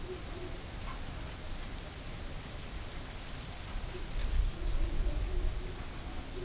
Soundscapes > Nature
Ambience Outdoor WetSnow
cold, wet, slush, soundscape, atmosphere, ambient, background, footsteps, weather, nature, field-recording, soft, winter, snow